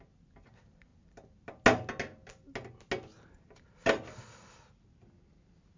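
Needle-nose pliers squeezing the tabs of a small plastic washer lid cam to release it from the lid: a scatter of sharp plastic-and-metal clicks. The loudest snap comes about two seconds in, and another comes about four seconds in, followed by a short scraping hiss as the cam comes free.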